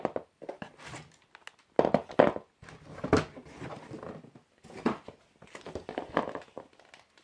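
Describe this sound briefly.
Cardboard shoebox and paper packing handled by hand: irregular rustling and crinkling, broken by several sharp knocks as the box is opened and the football boots are taken out.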